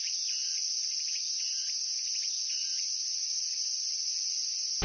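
Outdoor insect chorus: a steady, high-pitched shrilling that does not vary, with a few faint short chirps underneath.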